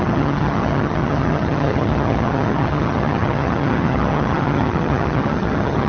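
Steady road-traffic noise: a constant rumble and hiss of cars on the street, with no single event standing out.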